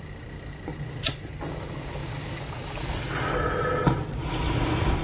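A hit drawn from a small glass pipe: a sharp click about a second in, then a steady airy hiss of drawn breath and flame for about four seconds, a little louder near the end.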